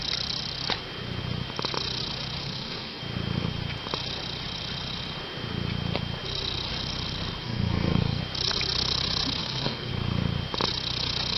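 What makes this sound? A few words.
cat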